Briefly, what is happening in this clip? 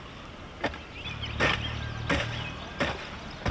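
Chopping.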